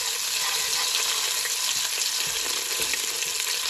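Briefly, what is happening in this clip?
Red curry paste sizzling steadily in hot coconut oil in a stainless steel pot, stirred and broken up with a metal slotted spoon.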